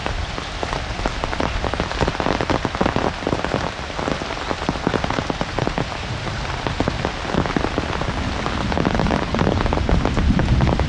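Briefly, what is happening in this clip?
Heavy monsoon rain falling steadily.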